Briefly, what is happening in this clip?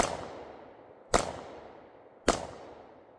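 A faint crack.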